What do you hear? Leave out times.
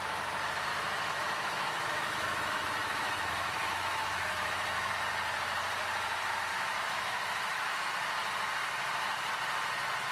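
Harley-Davidson Street Rod 750's liquid-cooled V-twin engine: after a click and a faint whine as the ignition is switched on.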